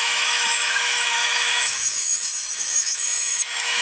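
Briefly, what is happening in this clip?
Small bandsaw running and slicing a laminated wooden ring into thin wafers.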